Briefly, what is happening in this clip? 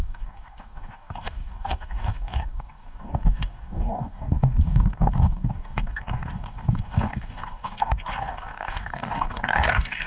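Sea water sloshing and gurgling, with many small knocks and clicks over a low rumble.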